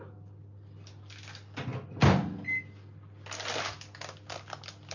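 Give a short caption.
Kitchen work sounds.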